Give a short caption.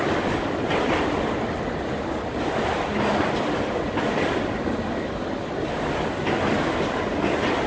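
Autorack freight cars rolling past close by: a steady loud rumble of steel wheels on rail with a regular clickety-clack as the wheels cross rail joints.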